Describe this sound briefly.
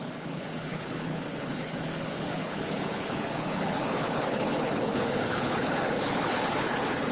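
A motor vehicle passing by.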